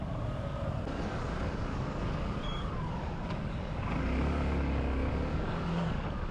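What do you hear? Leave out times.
Small motorcycle engine running while riding through town traffic, its pitch rising and falling with the throttle, over wind and road noise.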